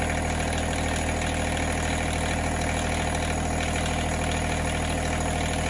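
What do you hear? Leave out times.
John Deere 1026R compact tractor's three-cylinder diesel engine idling steadily on fresh oil, run for about a minute after an oil and filter change so the oil circulates before the level is rechecked.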